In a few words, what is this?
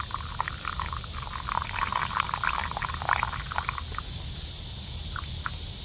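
water pouring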